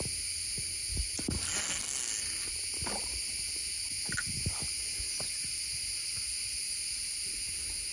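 Steady high-pitched insect buzzing. About one and a half seconds in comes a sharp click with a short rushing hiss after it, and a couple of lighter clicks come a few seconds later, from the spinning rod and reel being worked.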